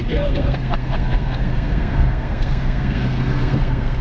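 Steady engine and road hum heard inside the cabin of a moving car.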